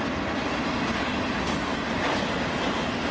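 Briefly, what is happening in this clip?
Freight cars rolling past at close range: a steady rumble and rattle of steel wheels on the rails, with light clicking from the wheels over the track.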